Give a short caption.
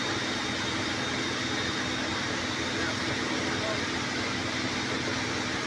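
Fire truck engine running steadily at a constant pitch, under the chatter of a crowd.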